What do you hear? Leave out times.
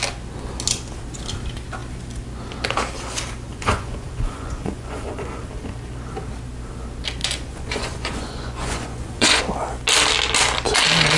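Lego plastic pieces clicking as they are pressed together and handled, in scattered sharp clicks.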